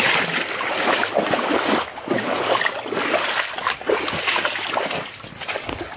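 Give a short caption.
Footsteps of rubber boots wading through shallow muddy water, each step splashing and sloshing.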